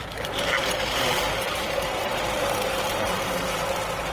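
Zip-line trolley pulleys rolling along a steel cable as the rider pushes off, a steady whir with a brief squeak about a second in.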